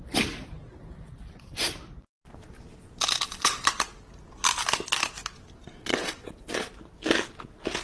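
An angry cat hissing and spitting in a string of short, harsh bursts.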